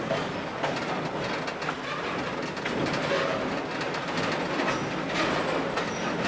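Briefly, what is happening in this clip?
Railway car rolling along the track, its wheels clicking and rattling over the rail joints over a steady running rumble.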